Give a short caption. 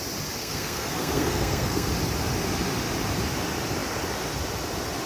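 Calm sea waves washing onto a sand beach.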